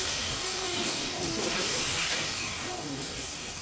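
A young woman whimpering on the edge of tears: a breathy, wavering cry with a sharper sobbing breath a little over two seconds in.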